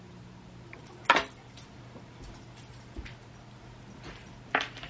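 Two sharp clicks, about a second in and near the end, with a few fainter ticks between them, over a low steady hum.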